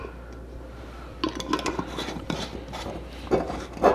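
Metal two-piece canning lid being put on a glass mason jar and its screw band twisted down: light clinks of metal on glass and a faint scraping of the threads, with a louder clink near the end.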